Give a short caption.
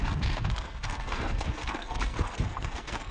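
Horses walking over stony desert ground, hooves clopping in an irregular stream of knocks, over a steady low rumble of wind on the microphone.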